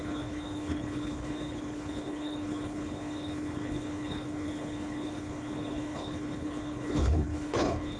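A steady low hum, then near the end three loud knocks and rattles of the closed door, which opens moments later.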